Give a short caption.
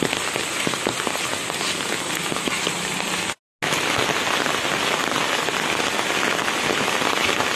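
Steady rain pattering on an umbrella and splashing on a wet road and puddles, a dense crackle of close drop hits.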